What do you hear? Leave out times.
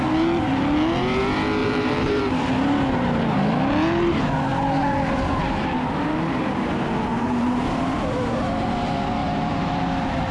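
Several drift cars' engines revving up and down at once as they slide sideways through a corner, with tyres squealing and skidding.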